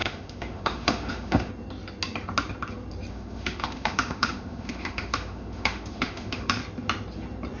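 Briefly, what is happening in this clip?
A spoon clicking and scraping against a bowl while stirring a thick mayonnaise marinade.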